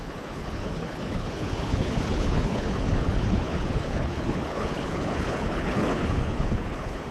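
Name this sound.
ocean waves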